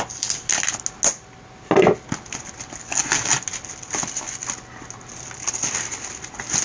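A knife slicing the cellophane wrap on a sealed trading-card box, with a few sharp clicks, then the cellophane crackling as it is torn and pulled off the box. The loudest moment is a crunchy rip about one and a half seconds in.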